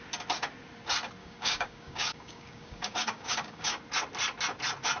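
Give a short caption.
Hand ratchet on an extension turning a bolt on the core support.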